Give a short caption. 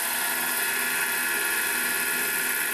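Large-scale radio-controlled Bell 407 model helicopter flying and hovering, its motor and rotors making a steady whine.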